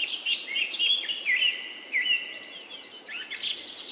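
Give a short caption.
Songbirds singing: bursts of quick, high chirps and warbled phrases.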